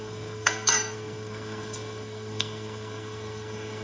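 Two short kitchen clinks about a second in, the second louder with a brief metallic ring, over a steady low hum.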